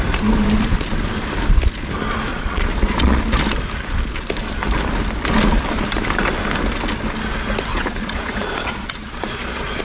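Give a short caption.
Mountain bike riding over a rough dirt trail: irregular knocks, clicks and rattles of the bike over bumps.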